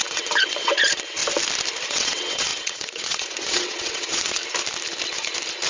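Small plastic bags of beads crinkling and rattling as they are handled and packed into a plastic drawer. It is a rapid, irregular run of rustles and clicks, busiest about a second or two in.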